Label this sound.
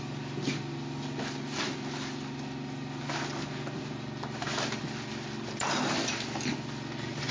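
thump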